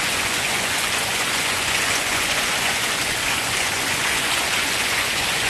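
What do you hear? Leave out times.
Steady rain falling on a wet street and lawn.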